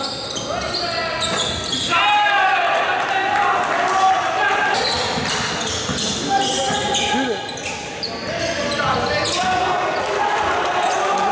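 A basketball dribbled and bouncing on a hardwood gym floor during play, with players' indistinct voices, all echoing in a large gym.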